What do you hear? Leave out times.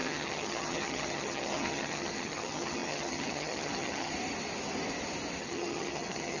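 Vande Bharat electric train set running through the station at high speed.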